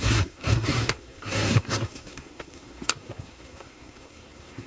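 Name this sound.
sewing machine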